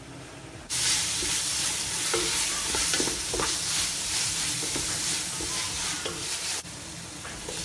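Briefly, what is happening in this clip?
Onions and tomatoes sizzling as they fry in a large metal pot, stirred with a wooden spatula.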